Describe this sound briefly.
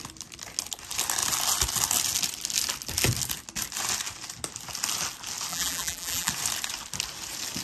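Packaging being handled: irregular crinkling and rustling, with a few short taps and knocks.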